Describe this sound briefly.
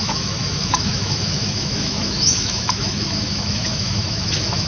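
Steady high-pitched insect drone, cricket- or cicada-like.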